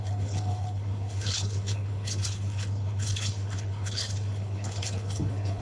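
A lemon squeezed by hand over a glass bowl of marinade: scattered soft squishes, drips and little clicks, over a steady low hum.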